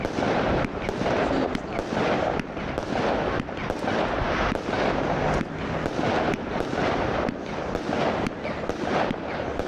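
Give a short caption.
Aerial fireworks going off continuously, a steady crackle broken by many sharp bangs of bursting shells.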